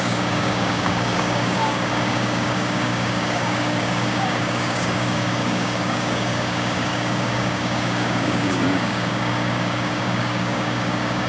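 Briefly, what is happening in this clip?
A steady low mechanical hum with a constant drone, over a wash of outdoor background noise.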